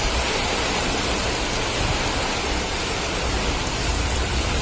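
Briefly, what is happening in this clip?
Rain that has just started falling, a steady even hiss.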